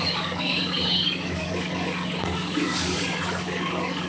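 A steady low hum under faint background noise, with one sharp click about two and a half seconds in.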